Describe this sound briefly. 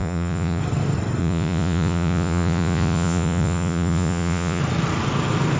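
Steady low hum of a running engine.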